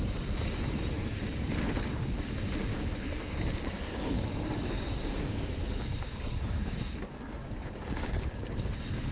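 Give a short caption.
Trek Roscoe 9 hardtail mountain bike ridden down dirt and gravel singletrack: knobby tyres rolling over the rough trail, the bike rattling over bumps, with wind rumbling on the microphone.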